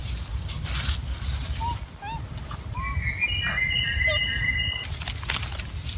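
Outdoor forest-floor ambience: dry leaf litter rustling and crackling under moving monkeys, with a few short faint chirps about halfway through and a brief high whistling call just after.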